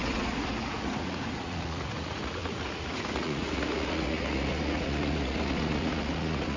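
Heavy rain falling steadily on the street, mixed with the engines of buses and vans passing close by; a deeper engine rumble builds from about halfway through.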